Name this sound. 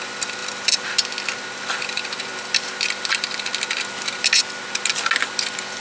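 screwdriver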